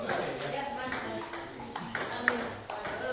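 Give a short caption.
Table tennis balls clicking off bats and tables in quick, irregular succession from several rallies going on at once, over background chatter of voices.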